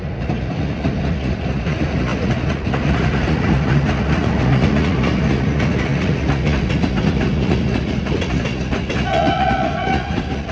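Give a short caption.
A train passing close by.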